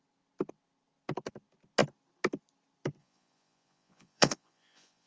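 Keys tapped on a computer keyboard: about eight sharp clicks at uneven spacing, some in quick runs, over a faint steady hum.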